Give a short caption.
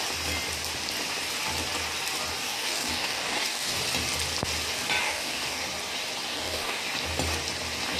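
Bhatura dough deep-frying in hot sunflower oil in a kadai.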